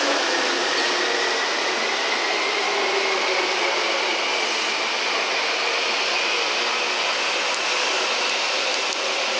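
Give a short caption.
Tobu 20000 series chopper-controlled electric train braking into a station over rolling wheel and rail noise. A whine from its traction equipment falls steadily in pitch as it slows.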